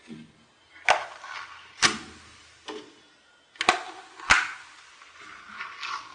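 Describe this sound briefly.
Small magnetic balls snapping and clicking together as pre-built strips of balls are pressed onto a model made of them.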